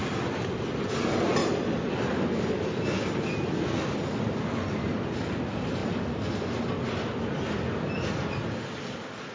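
Double-stack intermodal container train rolling past: steel wheels clattering over the rails, with a few short faint wheel squeals. It grows quieter from about eight and a half seconds in.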